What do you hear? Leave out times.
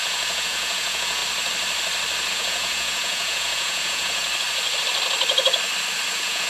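Milling machine running a chamfer cutter along the edge of a slot in a stainless steel rod: a steady high hiss of cutting.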